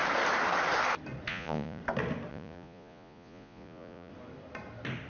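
Audience applauding loudly, then cut off suddenly a little under a second in, leaving a few faint scattered sounds.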